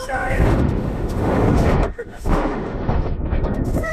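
Heavy wind buffeting the microphone of a ride-mounted camera as the slingshot ride flings riders through the air, with a short wavering scream from a rider near the start.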